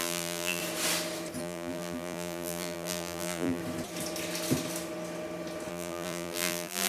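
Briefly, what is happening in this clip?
Measuring spoons clinking against a ceramic bowl and sauce bottles as sauces are measured and poured.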